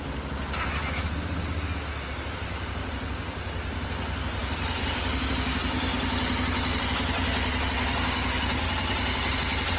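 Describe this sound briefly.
An engine running steadily.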